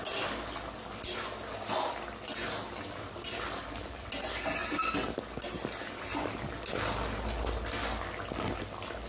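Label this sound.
spatula stirring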